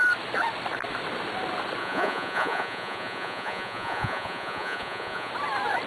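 Young Pembroke Welsh corgi puppies whining and whimpering faintly now and then in short, high, wavering calls, with a light click about half a second in.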